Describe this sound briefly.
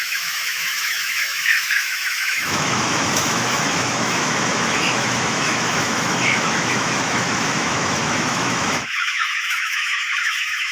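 A large flock of young broiler chickens in a poultry shed, chirping in a dense, continuous chorus; the sound changes abruptly at several points.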